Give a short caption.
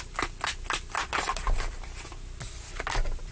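A tarot deck being shuffled by hand.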